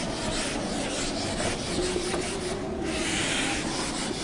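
Whiteboard eraser rubbing across a whiteboard in repeated wiping strokes.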